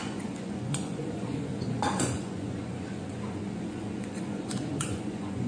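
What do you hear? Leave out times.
Metal kitchen utensils clinking and knocking against a pan and bowl while spiced tempering is worked into boiled potato stuffing.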